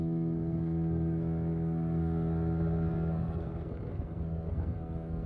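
Motorboat engine running at a steady speed, one unchanging hum over a low rumble of wind and water. It becomes a little quieter about three and a half seconds in.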